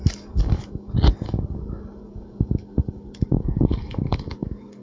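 Chewing a mouthful of Dutch crunch sandwich close to the microphone: irregular crackles and crunches of the crusty bread.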